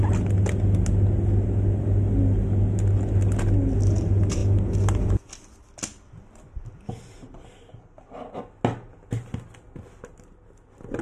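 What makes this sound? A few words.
hum and rustling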